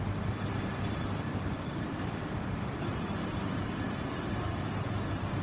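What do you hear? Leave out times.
E3 series Tsubasa shinkansen arriving and slowing along the platform, its cars rolling past with a steady low hum.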